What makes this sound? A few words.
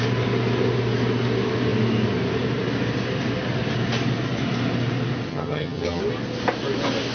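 aluminium foil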